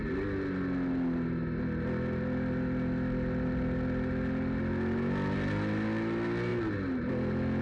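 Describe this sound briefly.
Porsche 911 flat-six engine heard from inside the car, running hard at high revs on track.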